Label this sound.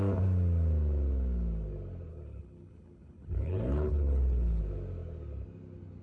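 truck exhaust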